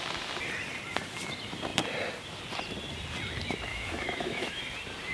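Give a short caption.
Birds chirping over a quiet open-air background, with a few light clicks and soft cloth rustling from hands working at a large-format camera's lens.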